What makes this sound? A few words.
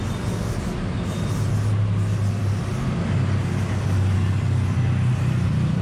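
traffic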